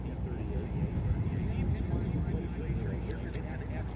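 Twin Allison V-12 engines of a P-38 Lightning droning steadily as it flies overhead, under a public-address announcer's voice.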